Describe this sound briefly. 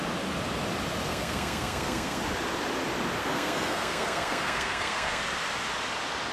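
Mountain torrent rushing as steady loud water noise, with wind buffeting the microphone.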